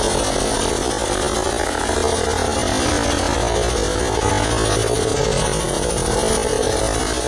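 Helicopter hovering low overhead as it comes in to land: steady, loud rotor and turbine noise with a fast blade chop.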